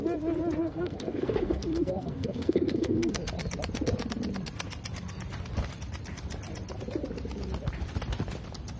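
Domestic pigeons cooing in repeated wavering calls, mostly in the first half: a male driving (giring) his newly paired hen, the sign that the pair has bonded. Behind them runs a fast, faint high ticking.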